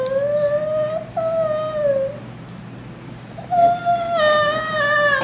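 A baby's drawn-out whimpering hum, a long held note that breaks off about two seconds in. A second held note, slightly higher, starts about three and a half seconds in and runs almost to the end. The whimper is the fussing of a tired, unwell infant.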